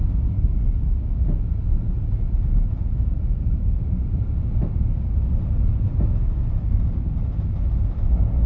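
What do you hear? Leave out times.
Moderus Beta MF15 AC tram running along the track: a steady low rumble of the moving tram, with a few faint knocks.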